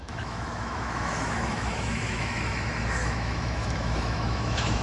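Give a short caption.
Norfolk Southern GE ET44AC diesel locomotive approaching and passing under power.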